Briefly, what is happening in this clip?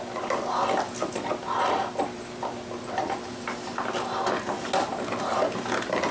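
A dog gnawing on a bone: irregular crunches, scrapes and clicks of teeth on bone.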